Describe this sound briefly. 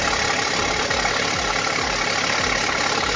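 The LMTV truck's Caterpillar 3116 six-cylinder turbo-diesel idling steadily, with a continuous diesel clatter.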